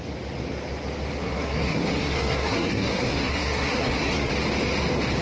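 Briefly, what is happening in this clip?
A boat under way: water rushing in its churning wake and wind buffeting the microphone over a steady low engine rumble.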